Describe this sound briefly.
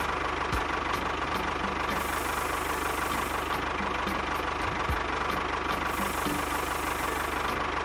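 A small motor or engine running steadily and evenly, with no change in speed.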